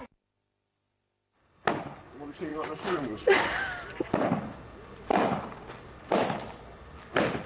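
Rattan carpet beater whacking a rug hung over a line. The strikes start about one and a half seconds in and come about once a second, six sharp whacks in all.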